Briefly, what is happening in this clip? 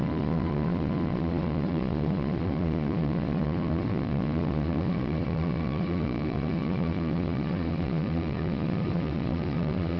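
Airbus A320 cabin noise in the climb after takeoff: a loud, steady drone of the jet engines and rushing air.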